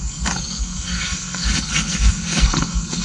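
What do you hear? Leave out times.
Metal camping cook pot and lid being handled and set down on a folding aluminium table: a series of irregular clinks and knocks, about nine in all. A steady pulsing insect chirp runs behind.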